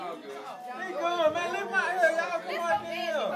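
Only speech: several people talking over one another.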